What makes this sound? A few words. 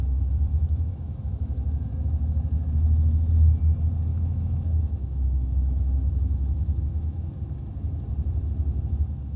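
bus engine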